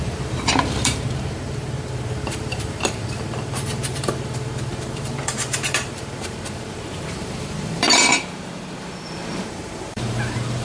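Light metal clinks and scrapes as fibre packing is pushed down with a metal bar around a perforated steel core inside a stainless motorcycle muffler shell, with one louder scraping clatter about seven and a half seconds in. A steady low hum runs underneath and drops out for about two seconds after that clatter.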